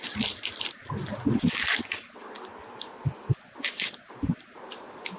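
Plastic bags of candle wax flakes and metal wick tabs crinkling and rustling as they are handled: a dense run of crackles for about two seconds, then a few scattered clicks.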